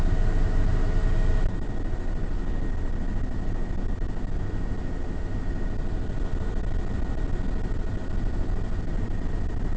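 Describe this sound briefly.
Bell 206 helicopter's turboshaft engine and rotor heard inside the cockpit in flight: a loud, steady low rumble with a high turbine whine.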